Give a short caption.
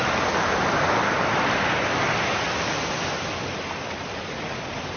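Sea waves breaking and washing up the beach.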